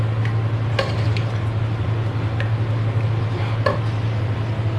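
A few sparse soft clicks of a plastic ladle stirring a pot of cornflour-thickened sauce, over a steady low hum.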